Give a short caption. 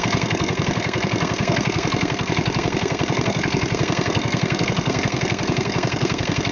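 Small engine-driven water pump running steadily at constant speed with a fast, even chug, pumping water out through a hose to drain a pond.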